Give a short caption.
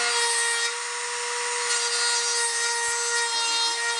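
Handheld rotary tool with a small cutting wheel running at a steady high-pitched whine, grinding through a car's sheet-metal front fender to cut a side-marker hole.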